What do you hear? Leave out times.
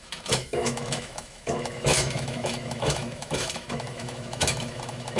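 Electric drum-type power drain auger running: a steady motor hum with the spinning cable rattling and clanking as it is hand-fed off the drum into the drain line.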